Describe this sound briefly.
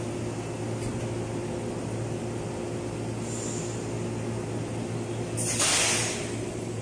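Electric commuter train standing at a platform, its onboard equipment giving a steady hum.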